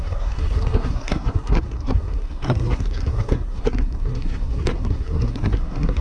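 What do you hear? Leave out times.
Mountain bike descending loose rocky trail: a continuous rattle and clatter of tyres and frame over stones, with many sharp knocks, under a heavy low rumble of wind on the bike-mounted camera's microphone.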